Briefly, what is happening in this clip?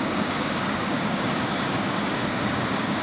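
Hydraulic power unit of a 100-ton electro-hydraulic servo CNC press brake running with a steady whirring hum.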